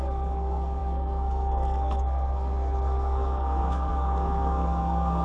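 A steady engine hum, low and unchanging, with a constant whine above it. A couple of faint clicks come about two seconds in.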